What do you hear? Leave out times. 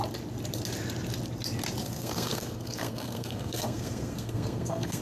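Several cats crunching dry kibble.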